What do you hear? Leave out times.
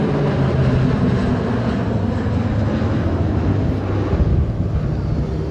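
Turboprop engines of a formation of KAI KT-1B Woongbi trainer aircraft flying past.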